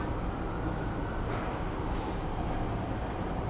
porto, r. de passos manuel - maus habitos, roof
maus habitos, location of the futureplaces festival, roof terrace, preparations, ventilation